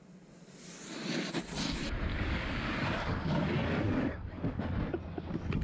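Snowboard sliding and scraping over snow, a rough hiss that grows loud about a second in. Later it gives way to scattered crunches and knocks in the snow.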